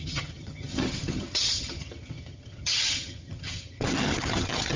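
Rustling and scraping handling noise from the recording phone, in short rough bursts. The loudest burst starts about four seconds in and lasts over a second.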